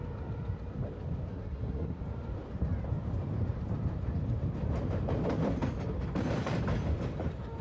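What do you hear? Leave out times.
Passenger train running at speed, its coach wheels clicking over rail joints and points with a steady rumble and hum beneath, heard from an open coach doorway.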